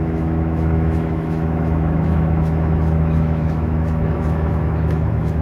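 A steady low machine hum, even and unbroken.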